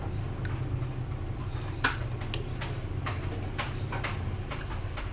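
Sharp clicks and taps of wire connectors being handled and pushed onto an aircon compressor's terminals, the loudest a little after one and a half seconds in and several more following, over a steady low hum.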